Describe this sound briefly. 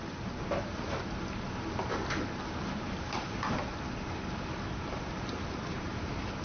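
Steady rushing background noise of a restaurant kitchen at work, with a scattering of short knocks and clinks of utensils against pots.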